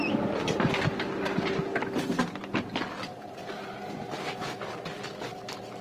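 Footsteps and scattered knocks of a person walking out through a doorway, loudest in the first three seconds, over a faint steady hum that fades away.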